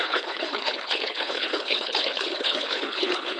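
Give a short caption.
Water splashing steadily in a plastic basin as a hand swirls it, working shower gel into a foamy soak.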